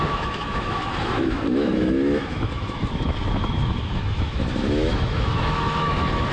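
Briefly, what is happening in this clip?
KTM enduro dirt bike's engine running under way at speed, steady throughout, with a few short pitch sweeps as the throttle is worked along the way.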